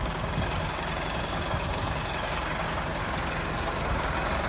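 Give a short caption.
A tractor engine running steadily at a low, even chug.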